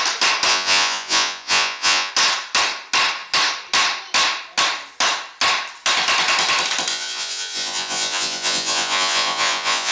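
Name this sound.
plastic toys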